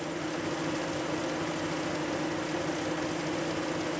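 Diesel engine of a PKP SM42 diesel-electric shunting locomotive idling steadily, with an even low throb and a steady hum.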